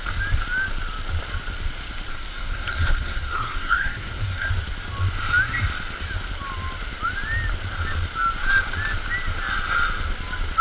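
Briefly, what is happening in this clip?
Riding a T-bar surface ski lift: a steady, squeaky whine from the lift, with many short squeaks over a low rumble of skis sliding on packed snow.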